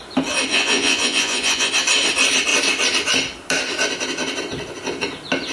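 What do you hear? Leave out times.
A handheld Work Sharp Field Sharpener's finer abrasive is stroked along the edge of a double-bitted axe, honing it toward a razor edge.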